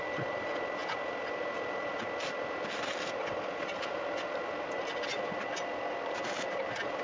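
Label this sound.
welding arc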